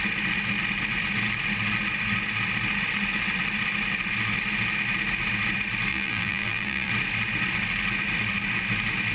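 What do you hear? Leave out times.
A few scattered clicks and knocks.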